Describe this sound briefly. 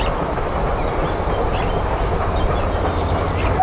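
Distant steam locomotive whistle.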